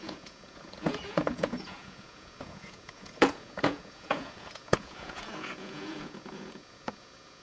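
Handling noise: scattered clicks, knocks and rustling, with a sharp click about three and a half seconds in and another near five seconds.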